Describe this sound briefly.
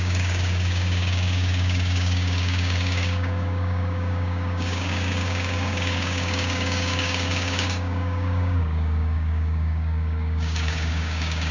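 Caterpillar D8T crawler dozer's C15 diesel engine running.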